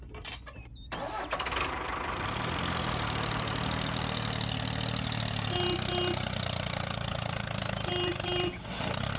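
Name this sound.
tractor engine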